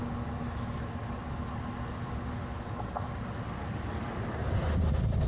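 Crickets chirping in a fast, pulsing high trill that fades after about three and a half seconds. A low rumble swells near the end.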